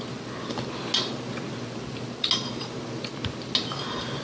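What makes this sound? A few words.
spoon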